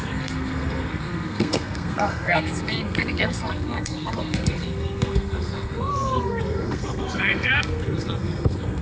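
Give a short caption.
Roundnet game play: sharp smacks of the small rubber ball being hit by hand and bouncing off the net, a few of them loud, over distant voices and a steady low outdoor background.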